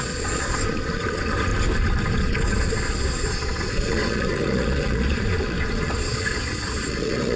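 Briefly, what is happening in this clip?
Underwater recording of scuba divers breathing through their regulators: exhaled air bubbling and gurgling, heard muffled underwater.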